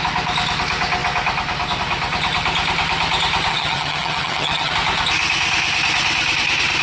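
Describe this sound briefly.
Brick extrusion press driven by its 24 HP diesel engine, running steadily with a fast, even engine beat.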